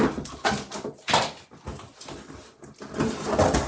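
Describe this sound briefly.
Cardboard box flaps and packing tape being pulled, torn and handled, in irregular bursts of rustling and scraping with short pauses.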